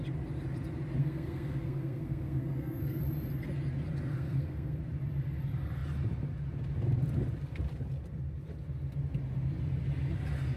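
A car driving along a paved road: a steady low rumble of engine and tyres on asphalt.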